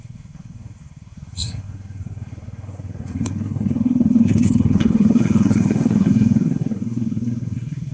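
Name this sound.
motorcycle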